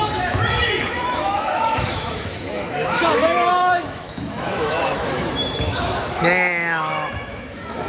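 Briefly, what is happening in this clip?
Basketball dribbled and bouncing on a hardwood gym floor during play, under a constant hubbub of spectators' voices in a large hall.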